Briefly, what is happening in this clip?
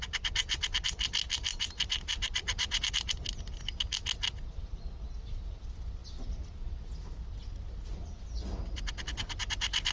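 Eurasian red squirrel gnawing with its incisors at a hazelnut of an especially thick-shelled variety: rapid scraping clicks of teeth on shell.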